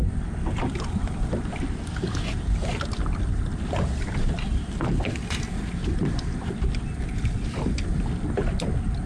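Small waves slapping against a bass boat's hull, with wind noise on the microphone and scattered light knocks and clicks.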